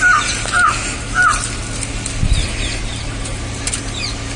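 A bird calls three short notes in the first second and a half. A dull thump comes about two and a half seconds in, and scissors snip chilli stems with faint clicks.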